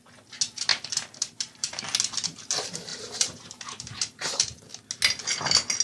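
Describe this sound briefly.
Dry kibble poured from a paper bag into an enamelled metal dog bowl, rattling and making the bowl ring. After a short pause a pug eats fast from the bowl.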